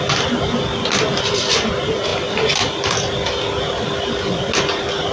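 Pastel stick stroking and tapping on paper: a few faint, irregular sharp clicks over a steady low hum.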